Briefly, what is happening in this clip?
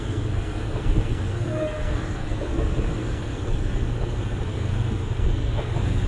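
Passenger train running through a station, heard from inside a carriage: a steady low rumble of wheels on rail.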